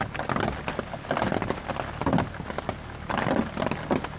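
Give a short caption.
Heavy rain falling and pattering on a surface. It comes in dense, loud stretches.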